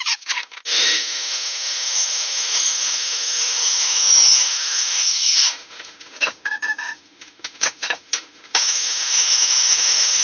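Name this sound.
circular saw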